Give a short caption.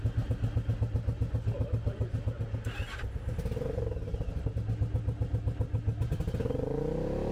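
V-twin cruiser motorcycle engine running through chrome Cobra straight-through exhaust pipes fitted with DB-killer baffle inserts, a rapid, even pulsing beat at idle.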